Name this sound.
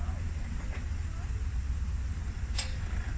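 boat engine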